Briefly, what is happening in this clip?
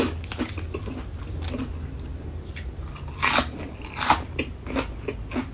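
Close-miked chewing and crunching of a mouthful of Thai cucumber salad, a run of small crisp crunches with louder bursts now and then.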